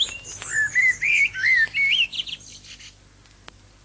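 A bird singing a quick run of warbling whistled notes, rising and falling, that stops about three seconds in.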